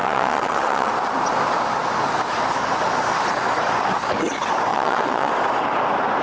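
Steady road traffic noise from motor vehicles.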